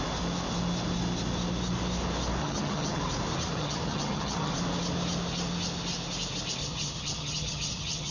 Sec., Ji'an Rd., Ji'an Township - Under the tree
Traffic Sound, Cicadas sound, Hot weather
Zoom H2n MS+XY